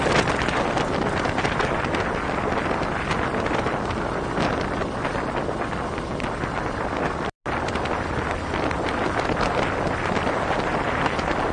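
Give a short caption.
Heavy wind buffeting on the microphone of a camera riding on a moving motorcycle.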